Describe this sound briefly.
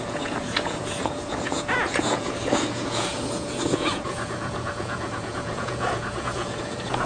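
Mother dog panting during whelping, with a couple of faint high squeaks.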